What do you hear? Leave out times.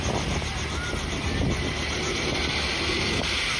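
Small helicopter running on the ground.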